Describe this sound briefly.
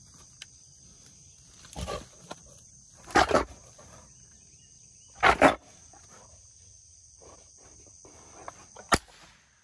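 Trapped wild boar hog giving a few short, loud huffs.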